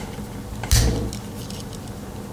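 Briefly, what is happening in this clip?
Victorinox Explorer Swiss Army knife being handled, its tools opened and closed: scattered small metal clicks and ticks, with a few sharp louder snaps spread through.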